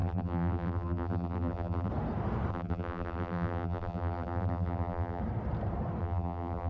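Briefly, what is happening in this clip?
Steady low vehicle rumble, heard from inside a car, with no distinct events.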